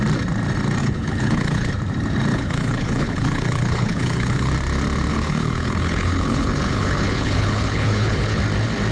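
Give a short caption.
Champ kart's single-cylinder Briggs & Stratton Animal engine running at a steady speed with an even, unchanging pitch, heard onboard on a dirt track.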